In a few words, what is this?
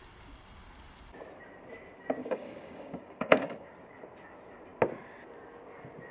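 rooster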